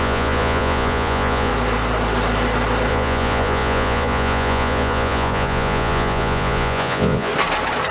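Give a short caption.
Heavy diesel engine of an oilfield bed truck running steadily.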